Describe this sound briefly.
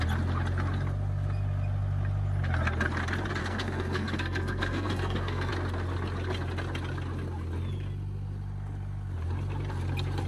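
Komatsu D20P bulldozer's diesel engine running at work with a steady low engine note and clatter.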